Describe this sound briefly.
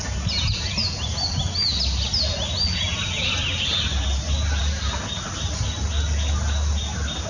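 Many birds chirping: short, high calls that overlap throughout, over a steady low rumble.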